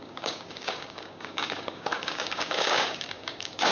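Clear plastic packaging crinkling and crackling in the hands as it is unwrapped, in irregular bursts that grow busier and louder in the second half.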